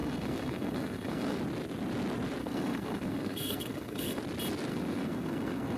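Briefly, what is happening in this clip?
Steady loud rush of wind buffeting the microphone, as when travelling in the open.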